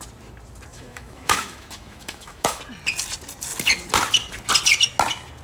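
Pickleball rally: the hard plastic ball cracking off paddles and bouncing on the court, a sharp pock every second or so at first, then coming faster in quick exchanges from about three and a half seconds in.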